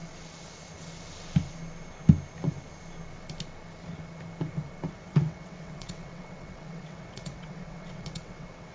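Chess pieces being moved on a board: a few soft knocks, the loudest about two seconds in, with sharp double clicks between them, over a faint steady hum.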